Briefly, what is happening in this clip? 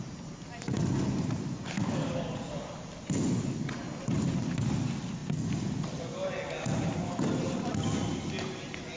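Softballs thrown as short hops, bouncing on a hardwood gym floor and smacking into leather gloves.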